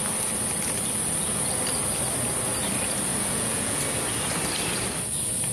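Outdoor background of insects: a steady high-pitched drone over a steady rushing noise, with no clear single event.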